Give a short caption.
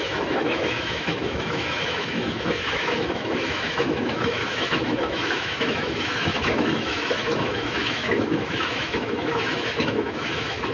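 Cow being milked by hand into a steel bucket: a steady run of milk squirts hitting the bucket.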